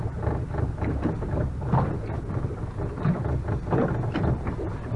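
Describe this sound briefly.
Steady low rumble of a small boat at sea with wind on the microphone, scattered short knocks, and faint indistinct voices in the background.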